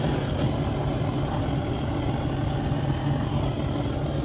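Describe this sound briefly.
Handheld gas blowtorch burning a steady flame against a pine bowl on a lathe.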